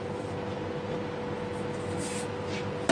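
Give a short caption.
A few light knocks of wooden parts being handled on a workbench.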